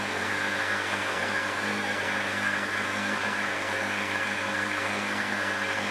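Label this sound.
motorcycle engine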